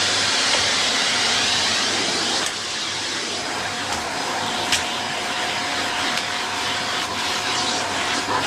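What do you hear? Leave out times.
Bagless cylinder vacuum cleaner running steadily, its hose tool drawn over stair carpet, with a steady motor whine.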